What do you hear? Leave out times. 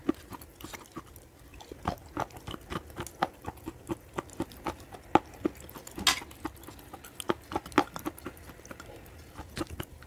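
Close-miked chewing and crunching of dry multani mitti (Fuller's earth) clay: many small, irregular crunches in quick succession.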